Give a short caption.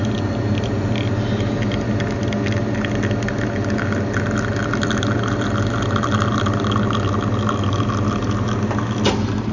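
Commercial espresso machine's pump humming steadily while shots are pulled.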